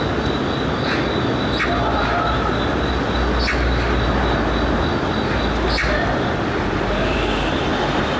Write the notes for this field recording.
Bangbae 5th Deconstruction Zone, Cricket, 방배5주택재건축지역, 낮 귀뚜라미